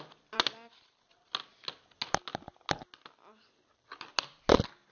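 Plastic Blu-ray and DVD cases being handled: a series of sharp clicks and taps, with a louder knock near the end.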